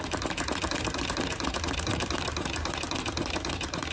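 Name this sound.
sewing machine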